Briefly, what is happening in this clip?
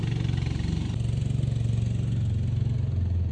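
A small engine running steadily near idle.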